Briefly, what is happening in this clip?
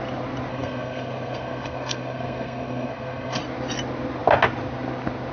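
Small metal carburetor parts and a brass rod being handled on a wooden workbench: a few light clicks and clinks.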